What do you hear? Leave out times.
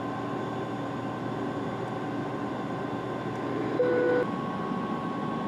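Steady flight-deck hum of a Boeing 787 on approach, airflow and fan noise with a faint steady whine.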